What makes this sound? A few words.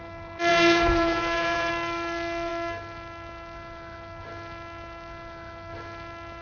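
drone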